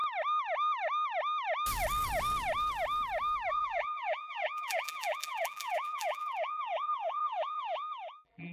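A siren yelping in quick falling sweeps, about four a second, that cuts off suddenly near the end. About two seconds in, a rush of noise with a low rumble joins it for about two seconds, and a little later a short run of faint ticks.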